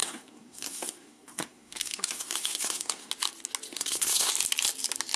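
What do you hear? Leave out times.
Plastic cello wrapper of a trading-card pack crinkling as it is torn open by hand.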